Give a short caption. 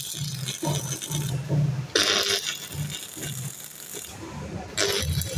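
Stick welding on steel flat bar: a run of short crackles as the electrode is struck to start the arc.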